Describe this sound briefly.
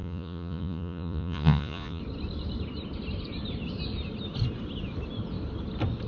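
Water lapping against the hull of a small fishing boat, with a few sharp knocks on the boat.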